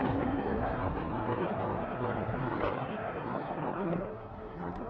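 Jet engine noise from an F-16 Fighting Falcon flying a display pass: a loud, steady roar that peaks near the start and eases briefly about four seconds in.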